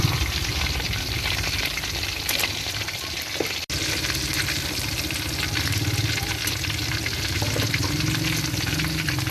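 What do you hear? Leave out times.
Noodle-wrapped pork balls deep-frying in a wok of hot oil.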